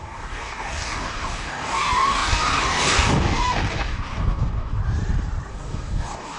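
Brushless electric motor and drivetrain of a Losi Super Baja Rey 2.0 1:6 RC truck on 8S power, whining as it accelerates across grass. The whine rises to a peak about two to three seconds in, then falls away, over a low rumble.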